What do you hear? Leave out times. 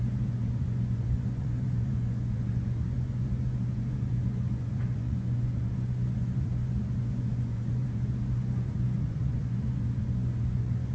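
Steady low hum of a window-sill ventilation unit under a slotted grille.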